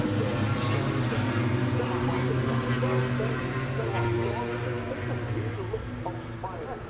Silverstone Circuit, Towcester, UK - british motorcycle grand prix 2021 ... moto grand prix ...
moto grand prix free practice one ... maggotts ... olympus ls 14 integral mics ...